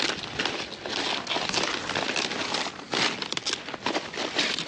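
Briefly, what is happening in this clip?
Brussels sprout leaves being snapped off the stalk by hand: many irregular sharp snaps amid crackling and rustling of leaves.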